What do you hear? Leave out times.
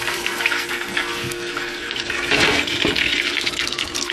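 Hot oil sizzling in a frying pan as pieces of fried mackerel are lifted out with a slotted metal skimmer.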